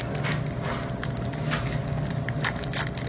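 Foil wrapper of a 2016 Bowman baseball card pack crinkling and tearing as it is ripped open by hand, with a burst of sharp crackles just after the start and more through the rest.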